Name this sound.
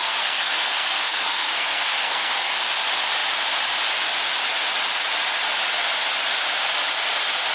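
steam locomotive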